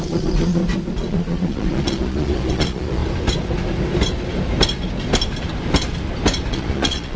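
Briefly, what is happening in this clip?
Heavy freight steam locomotive working hard up a gradient.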